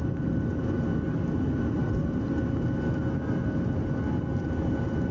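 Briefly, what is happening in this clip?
Cabin noise of a Boeing 737-700's CFM56-7B jet engines at takeoff thrust, heard inside the cabin over the wing through the takeoff roll and lift-off: a steady heavy rumble with a steady high fan whine on top.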